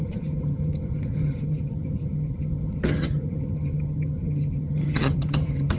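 Folded fabric strips rustling and small plastic sewing clips clicking as hands weave and handle a fabric star ornament, with a sharp click a little before halfway and a few more near the end. A steady low hum runs underneath.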